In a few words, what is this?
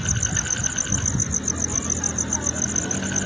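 cricket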